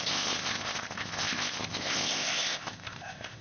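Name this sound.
plastic wrap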